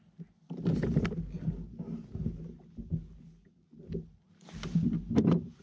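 Rustling and knocking as a landing net holding a freshly landed trout is handled in a kayak, in two bursts, one about half a second in and one about four and a half seconds in, with a few single knocks between, over a steady low hum.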